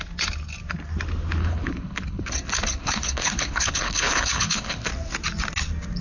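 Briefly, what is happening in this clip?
Garden shears snipping cypress topiary.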